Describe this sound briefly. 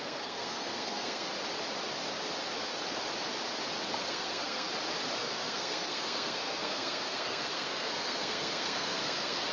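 Ardèche river rushing steadily over a shallow, stony rapid.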